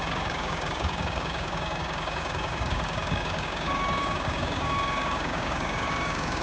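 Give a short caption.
Tractor engine running steadily with a low rumble.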